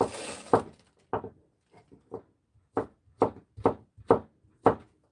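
Kitchen knife chopping vegetables on a wooden cutting board: a short rustle at the start, then a run of single sharp knocks, about two a second, that stops about a second before the end.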